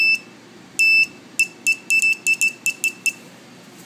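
The small alarm buzzer of a laser-beam tripwire beeps each time the beam to the photo sensor is broken. There is a high, steady beep at the start and another about a second in, then a quick run of about ten short chirps that stops a little past three seconds in.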